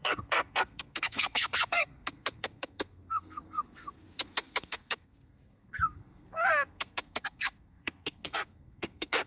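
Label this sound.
parakeet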